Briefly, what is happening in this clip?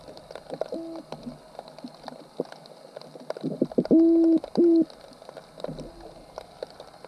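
Underwater sound picked up by a GoPro in its housing inside a crab trap: a constant crackle of fine clicks, with a handful of short, low, hooting calls. Two of the calls come as close pairs.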